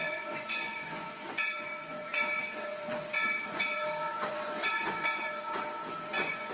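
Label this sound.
locomotive bell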